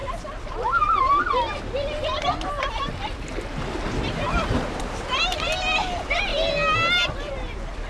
lighthouse, Novigrad, Croatia - eavesdropping: sunset
german speaking young ladies - try to catch photo with RA
7 September 2012